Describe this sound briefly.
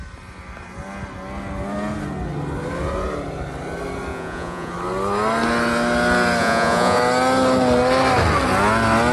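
Snowmobile engine revving hard as the sled carves through deep powder, its pitch rising and falling with the throttle.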